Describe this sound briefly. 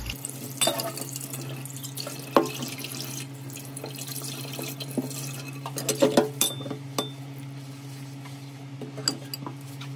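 Dishes being washed by hand in a stainless steel sink.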